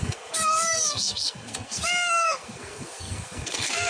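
Domestic cat meowing three times, each call short with a pitch that rises and falls, the last one starting near the end.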